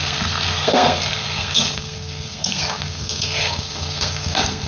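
Chillies frying in hot oil in a metal kadai: a steady sizzle, with a metal spatula stirring and knocking against the pan about seven times. The loudest knock comes about a second in.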